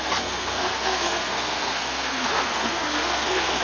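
Shallow stream rushing steadily over rocks in a small rapid.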